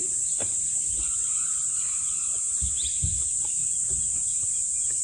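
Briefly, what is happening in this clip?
Steady, high-pitched drone of insects in the forest, with a few faint short bird chirps now and then and some soft low thuds.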